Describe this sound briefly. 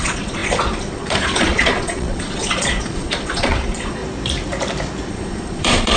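A spoon and spatula stirring and scooping in a plastic bucket of mead must with cherries, making faint wet swishes and small clicks.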